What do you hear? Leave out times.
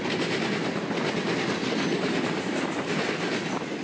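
Freight train cars rolling past close by: a continuous rumble of steel wheels on rail, with a steady run of clicks as the wheels cross rail joints.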